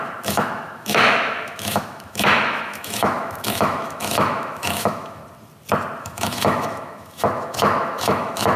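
Chef's knife slicing an onion into thin strips on a wooden cutting board: a steady series of sharp knocks of the blade on the board, about one and a half a second, with a short pause a little past halfway.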